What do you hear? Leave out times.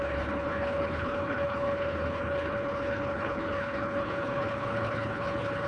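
Multipro MIG-MAG 200G SP inverter welding machine switched on and idling, not welding: a steady hum with fan noise and a constant mid-pitched whine.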